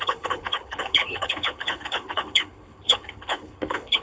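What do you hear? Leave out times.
Peregrine falcon calling near its nest box: short, high, separate calls that bend in pitch.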